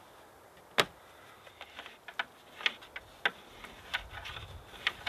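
Wood knocking on wood as a hewn plank window sill is handled and set on the log wall: one sharp knock about a second in, then a scatter of lighter taps and clicks. From about four seconds in, a low rumbling rustle joins them.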